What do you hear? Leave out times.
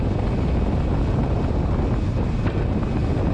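Wind buffeting the microphone and water rushing past the hull of a bass boat running fast across choppy lake water: a steady, low rushing noise.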